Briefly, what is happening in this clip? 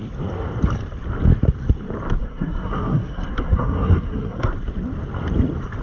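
Kayak paddle blades dipping and pulling through calm lake water in steady strokes, with splashes and drips off the blade, mixed with low wind buffeting on the microphone.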